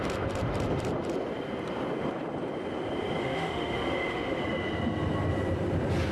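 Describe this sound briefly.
ÖBB class 4744 Cityjet electric multiple unit running past with a steady rumble and high, drawn-out wheel squeal whose tones slowly slide in pitch, with a few sharp clicks from the wheels over the track.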